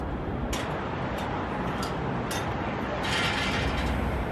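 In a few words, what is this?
traffic noise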